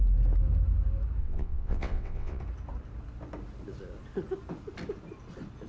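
Horror film trailer soundtrack: a deep low boom dies away over the first few seconds. A quiet stretch follows with a few sharp clicks and faint creaks.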